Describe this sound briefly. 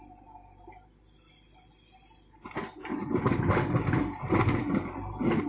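JCB 3DX backhoe loader's diesel engine running steadily with a hydraulic hum as the bucket tips soil into a tractor trolley.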